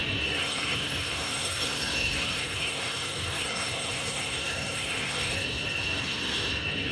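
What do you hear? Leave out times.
Table saw starting up and running at speed while a plywood panel is ripped through the blade.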